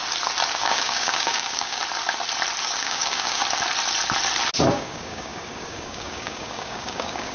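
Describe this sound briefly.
Food sizzling and crackling in a hot frying pan.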